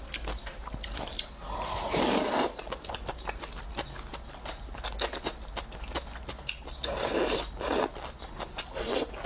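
A person slurping wide flat noodles in broth, loud noisy draws about one and a half seconds in and again several times from about six and a half seconds in. Chopsticks click and tap against the bowl in between.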